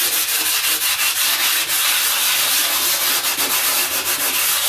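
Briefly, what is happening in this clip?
A painted interior wall being sanded, a steady rasping rub as surface preparation before repainting.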